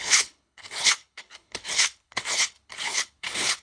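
Folded 280-grit wet and dry abrasive paper rubbed up and down the steel teeth of a leather pricking iron, in short scratchy strokes about one and a half a second, polishing the teeth so they slide through leather without sticking.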